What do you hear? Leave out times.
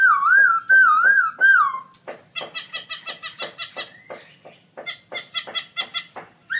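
Black-throated laughingthrush (Garrulax chinensis) singing: loud looping whistled phrases.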